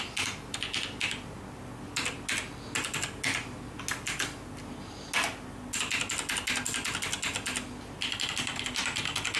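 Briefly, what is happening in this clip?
Fast typing on mechanical keyboards, a side-by-side comparison of clicky, tactile Razer Green switches and linear, non-clicky Cherry MX Black switches. The typing comes in several stretches separated by brief pauses, some sounding brighter and clickier than others.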